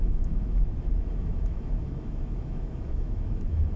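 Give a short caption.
Car road noise heard from inside the cabin: a low rumble of tyres on packed snow.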